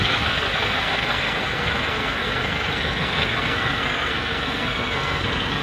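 Engine of a motorized bamboo outrigger boat running steadily.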